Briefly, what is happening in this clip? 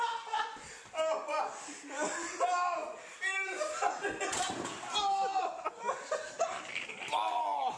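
Several men talking over one another and laughing, in lively group chatter with no single clear voice.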